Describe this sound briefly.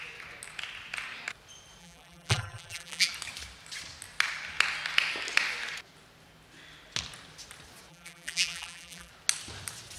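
Table tennis rallies: the plastic ball clicking off the rackets and the table in quick back-and-forth exchanges, several points in a row, with voices shouting around the points.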